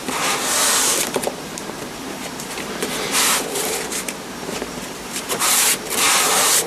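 Soft cloth rubbing over an airbrush stencil on paper towel, a few faint swishing wipe strokes that come and go as the cloth, damp with airbrush cleaner, scrubs off the paint.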